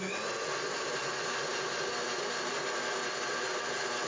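Electric mixer grinder running, its steel jar grinding berries, green chillies and herbs into chutney. A steady motor whine starts abruptly and cuts off suddenly near the end.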